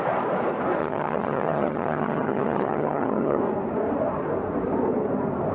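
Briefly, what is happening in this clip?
Jet roar from a US Navy Blue Angels F/A-18 Hornet's twin turbofan engines as the jet flies overhead, loud and steady.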